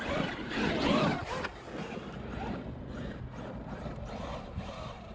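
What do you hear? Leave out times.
Traxxas UDR radio-controlled truck running on a 6S battery over hard, stony ground.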